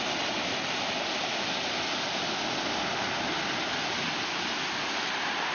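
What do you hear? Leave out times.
Ocean surf washing steadily over a pebble beach, the waves rolling and tumbling the rounded stones.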